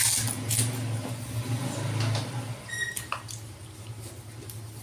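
Close-up mouth sounds of eating rice by hand: two sharp smacks as he sucks food off his fingers, then softer chewing and smacking, over a steady low hum.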